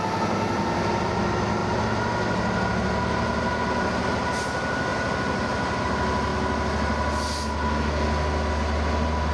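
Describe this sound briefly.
Class 66 diesel-electric locomotive, with its two-stroke V12 engine, slowly hauling a container train away under power. A whine rises slowly and steadily in pitch as it gathers speed, with a few brief clanks.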